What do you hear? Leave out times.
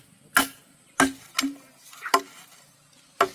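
Knife chopping on a wooden cutting board: a couple of strokes, a short pause.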